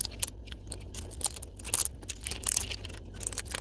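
Pine cone scales being snapped and torn off with needle-nose pliers: an irregular string of sharp cracks and crunches.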